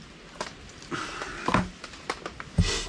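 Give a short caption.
Handling a plastic rig box: small clicks and taps.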